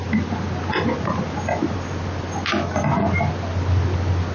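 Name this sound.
clicks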